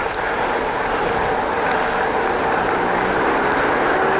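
Steady wind and road noise of a bicycle ride, picked up by a chest-mounted action camera. About halfway through, a low drone comes in and rises slightly in pitch.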